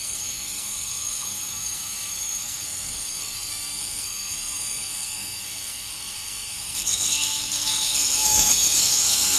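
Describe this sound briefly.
Small Dremel-type rotary tool with a diamond cutting disc running at a steady high whine, grinding through a wetted glass DRO linear scale.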